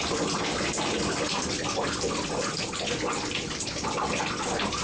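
Water from a soaked, wrung-out towel dripping and trickling into a plastic tub in irregular drips and splashes, thinning out a little near the end.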